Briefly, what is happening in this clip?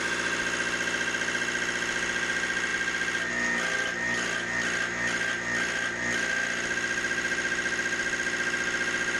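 Diesel injection pump test bench driving a distributor-type injection pump: a steady machine whine.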